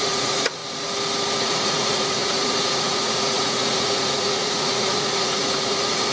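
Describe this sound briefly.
Delta wood lathe running steadily with a constant motor hum and whine.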